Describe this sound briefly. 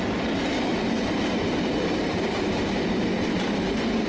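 Freight train of bogie hopper wagons rolling past close by.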